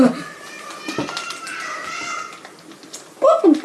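A young person's voice making wordless vocal sounds: a short loud exclamation, then a quieter, high-pitched, wavering whine, then another short loud cry near the end.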